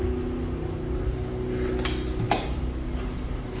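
A steady low machine hum, with a brief clatter about two seconds in and another about half a second later.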